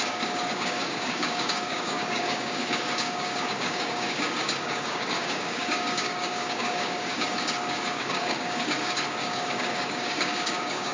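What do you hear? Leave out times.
Ricoh C751EX colour production printer running continuously through a multi-sheet print job, feeding 12x18 sheets one after another. A steady mechanical whir carries a constant whine.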